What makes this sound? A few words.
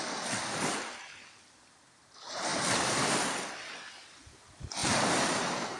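sea waves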